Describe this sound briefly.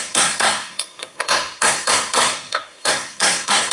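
Hammer tapping a punch against the lip of a steel tapered bearing race to drive it out of an aluminum Porsche 944 front hub.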